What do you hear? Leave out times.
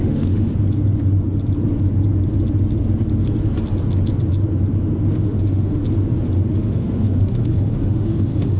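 Inside a moving minibus: the engine drones low and steady under the rumble of the tyres on the road, with a few faint clicks and rattles now and then.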